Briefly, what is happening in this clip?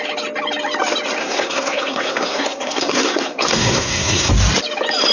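Scratchy rustling and handling noises as cloth and plastic wrap are handled during a garbage disposal installation.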